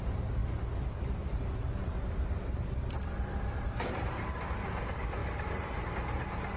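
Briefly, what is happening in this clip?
Geared-head universal lathe running, its chuck spinning a large disc workpiece, over the steady low drone of a ship's engine room. The sound grows brighter.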